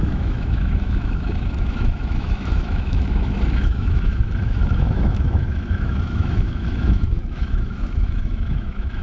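Mercury outboard motor running steadily at trolling speed, heard as a continuous low rumble with water noise and a faint steady whine.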